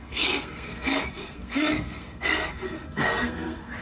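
A person's soft breathy puffs, like gasps or breaths, about six short ones spaced roughly two-thirds of a second apart.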